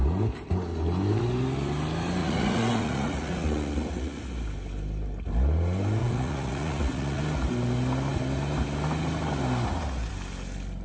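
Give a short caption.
Jeep Grand Cherokee WJ engine revving up and falling back again and again as it spins its wheels in a deep mud puddle, trying to power out while stuck. Its rusty exhaust has been knocked off, so it runs without a muffler.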